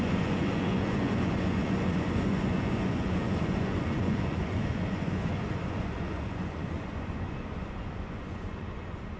Bhf Süd, Köln - friday night, various traffic
Bahnhof Süd Köln at night, small train station, various traffic: trains, trams, cars and pedestrians
(tech: sony pcm d50, audio technica AT8022)